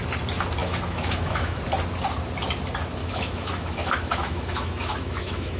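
Irregular light ticks and scuffs of a puppy's paws on dirt and straw, one sharper tick about four seconds in, over a steady low hum.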